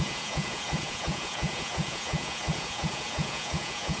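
Volvo B4164T 1.6-litre turbo four-cylinder engine being cranked over for a compression test on its fourth cylinder. The cranking starts abruptly and runs steadily with a hiss and about five even low pulses a second as the pistons come up on compression. The gauge builds to 12 kg/cm², a normal reading.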